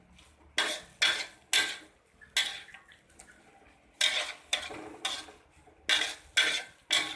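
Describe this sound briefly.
A spatula knocking and scraping against a wok while vegetables are stir-fried.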